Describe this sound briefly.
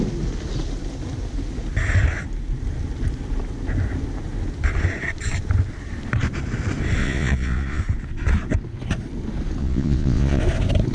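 Dogsled gliding over packed snow behind a running dog team: a steady rumbling hiss of the runners on the snow, with wind buffeting the camera microphone and a few brief louder scrapes.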